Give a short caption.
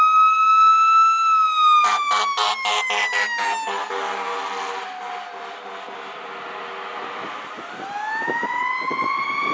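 Fire truck siren wailing, sweeping slowly up and down.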